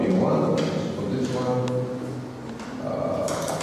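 A man's voice, low and indistinct, with a short held hum in the middle. Near the end come a few short scratchy strokes of a marker on a whiteboard.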